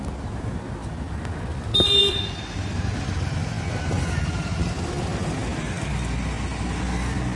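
Steady street traffic rumble, with a short car-horn toot about one and a half seconds in.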